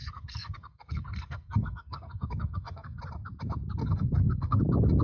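Caged chukar partridge calling, a rapid run of short chuck notes at about five or six a second. A loud low rumble builds up under the calls near the end.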